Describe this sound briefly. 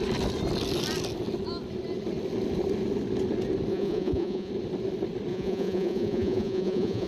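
Longboard wheels rolling on asphalt.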